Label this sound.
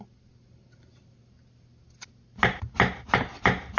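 knife chopping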